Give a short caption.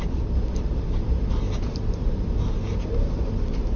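Pen writing numbers on paper: a run of short, faint scratching strokes over a low steady room hum.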